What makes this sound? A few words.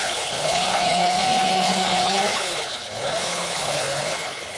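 chainsaw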